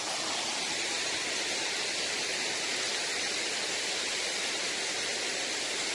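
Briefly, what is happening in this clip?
Waterfall: a steady rush of water falling down a rock face in several streams.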